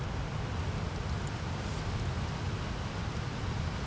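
Screw-on propane-butane canister camping stove burning under a pot: a steady rushing flame noise from the burner.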